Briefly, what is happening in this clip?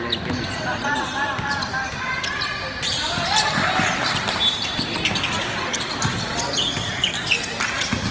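Basketball bouncing on a wooden gym court amid players' and spectators' voices echoing in a large hall. There are a few short high-pitched squeaks.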